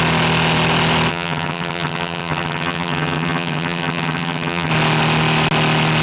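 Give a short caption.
BMW R1200RT's flat-twin boxer engine running steadily under way, heard from on the motorcycle with road and wind noise.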